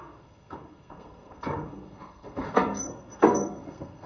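Sheet-metal cover panel of a clothes dryer being handled and fitted into place: a series of knocks and scrapes, the loudest a sharp knock about three and a half seconds in.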